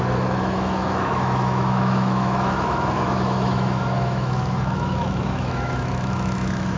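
A vehicle engine running steadily nearby with a constant low hum.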